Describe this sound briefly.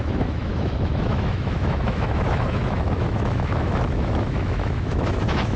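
Adventure-touring motorcycle engine running under way, with wind noise on the onboard microphone.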